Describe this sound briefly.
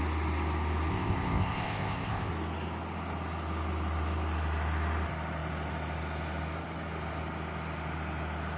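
Diesel engines of a Hitachi EX100 wheeled excavator and a UD Nissan dump truck running together while the excavator works: a steady deep engine hum, its level easing and picking up a few times as the excavator loads.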